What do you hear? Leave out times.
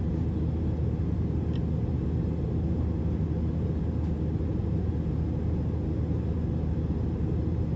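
Steady low drone of an aircraft cabin in flight: engine and airflow noise heard from inside the plane.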